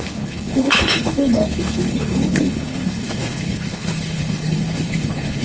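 Steady faint hiss of water trickling into a small garden pond, with faint distant voices about a second in.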